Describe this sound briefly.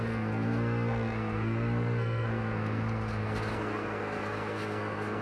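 Motor scooter engine running under way, its pitch rising and falling with the throttle.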